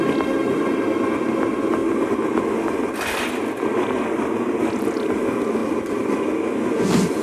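Steady droning background noise of kitchen machinery, with a faint hum running through it and a brief swish about three seconds in.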